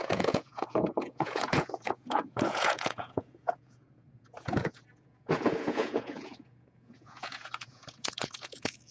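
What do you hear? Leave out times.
Plastic wrap and hockey-card pack wrappers being ripped open and crinkled, in several bouts of crackling rustle with short pauses between them.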